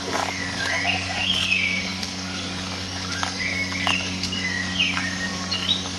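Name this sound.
bird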